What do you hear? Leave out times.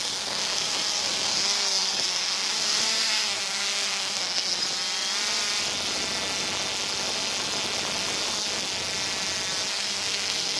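DJI Phantom 2 quadcopter's electric motors and propellers whining steadily, heard from the camera on board. The pitch wavers up and down as the motors change speed while the drone climbs.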